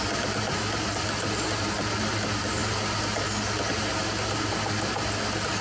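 Downy woodpecker pecking and probing at a branch while foraging: faint, scattered light taps over a steady low hum.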